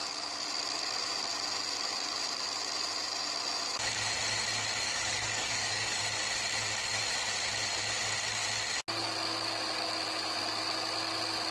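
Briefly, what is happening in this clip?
Small electric motor of a Lima H0 model train running with a steady whir.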